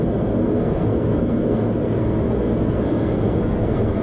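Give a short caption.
ATR turboprop engines and propellers heard from inside the cockpit, running steadily as a drone with a low propeller hum while the aircraft rolls along the runway after landing.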